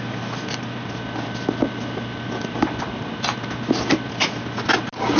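A cardboard shipping box being handled, turned over and set down on a countertop: a few light, scattered taps and knocks, with a louder rustling scrape starting near the end.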